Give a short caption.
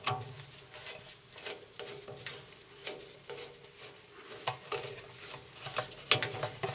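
Sheet-metal access plate being worked loose and lifted out from the underside of an ironer: scattered metal clicks, rattles and scrapes.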